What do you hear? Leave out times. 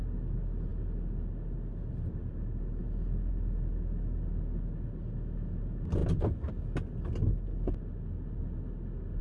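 Chevy 3500HD pickup's engine running steadily as the truck backs slowly toward a fifth-wheel trailer, heard as a muffled low rumble from inside the cab.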